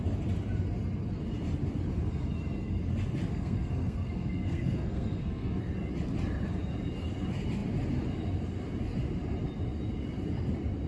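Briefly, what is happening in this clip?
Freight train's container wagons rolling past at steady speed: a continuous rumble of steel wheels on rail, with faint high wheel squeal coming and going and a few scattered clicks.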